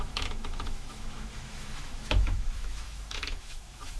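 Buttons and knobs on a QCon Pro X DAW control surface being pressed and turned: a few scattered clicks, one with a low thump a little after two seconds in.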